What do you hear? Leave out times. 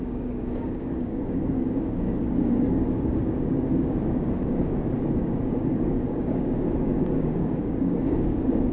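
JR Central KiHa 25 diesel railcar heard from inside the cabin: the underfloor diesel engine hums steadily over the rumble of the wheels on the rails.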